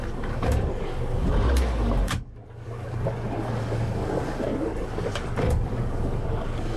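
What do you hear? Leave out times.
Steady wind-and-water noise around a small boat at sea, under a low hum, broken by a few sharp knocks.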